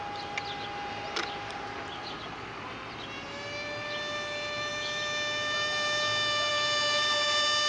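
Outdoor warning siren winding up: a single wailing tone rises in pitch about three and a half seconds in, then holds steady while growing louder.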